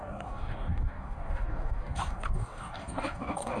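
Irregular low thuds and rustling from a small terrier's paws running across grass, with a few short, sharp noises in the second half.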